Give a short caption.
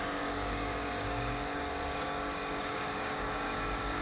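Electric pressure washer running steadily, its motor and pump giving a constant whine over the hiss of the water jet spraying onto a wet rug.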